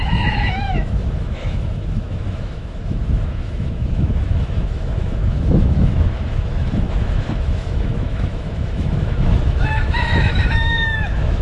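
A rooster crowing twice, once at the start and again about nine and a half seconds in, each crow about a second and a half long, over a steady rumble of wind on the microphone from riding.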